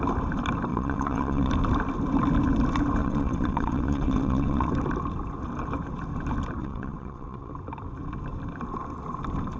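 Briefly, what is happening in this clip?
Tree branches and twigs picked up through a contact microphone wedged between them in the wind: many small ticks and rattles of twigs, over a low rumble of wind hitting the mic.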